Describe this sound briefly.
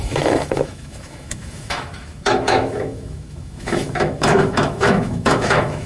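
A 5/16-inch nut driver backing hex-head screws out of the sheet-metal bracket of a dryer's rear roller axle.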